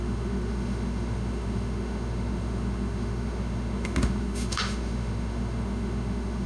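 A few light clicks and taps from a canvas and plastic cups being handled on a tabletop, bunched about four seconds in and once more near the end, over a steady low hum.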